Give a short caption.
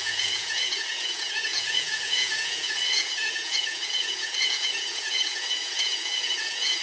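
Gawoody electric motor kit turning a 1Zpresso K Pro hand grinder's burrs, grinding light-roast coffee beans at an espresso setting: a steady high-pitched motor whine over the grinding of the beans, running without stalling.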